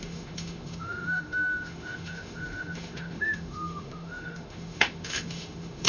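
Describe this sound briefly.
A person softly whistling a short tune of several quick notes.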